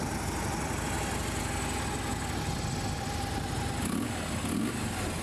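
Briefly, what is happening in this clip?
2015 Harley-Davidson Ultra Classic's 103-cubic-inch V-twin, freshly started, idling steadily through its factory headers and slip-on mufflers. It sounds healthy, with nothing alarming in the motor.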